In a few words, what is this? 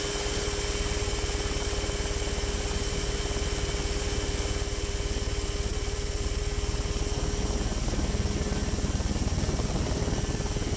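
helicopter engine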